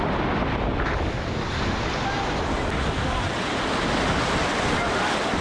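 Steady rush of whitewater rapids at high water, about 3000 cfs, heard from a raft running through them.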